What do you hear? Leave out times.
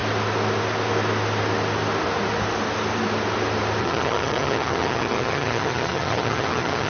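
Steady room noise: a constant low hum with an even hiss underneath, unchanging throughout.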